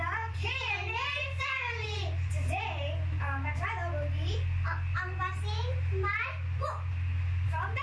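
Children talking in high voices, with a steady low hum underneath throughout.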